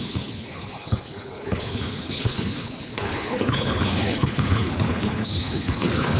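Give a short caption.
A basketball dribbling and bouncing on a hardwood gym floor.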